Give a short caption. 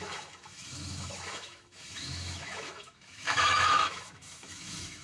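Washing machine running its wash cycle.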